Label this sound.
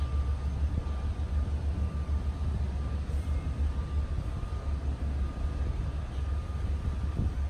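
jet airliner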